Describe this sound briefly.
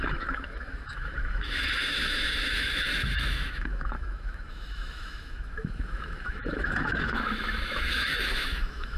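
A scuba diver breathing through a regulator underwater.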